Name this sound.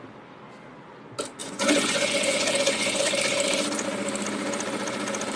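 sewing machine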